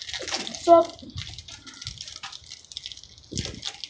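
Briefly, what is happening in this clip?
Plastic candy wrappers crinkling and rustling and graham crackers crackling as they are handled.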